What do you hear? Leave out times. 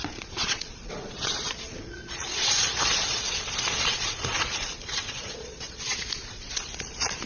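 Paper banknotes being unfolded and rustled by hand, crinkling in repeated bursts.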